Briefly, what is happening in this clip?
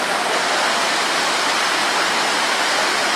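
Floodwater gushing out of a concrete roadside channel and pouring down over rocks: a loud, steady rushing torrent.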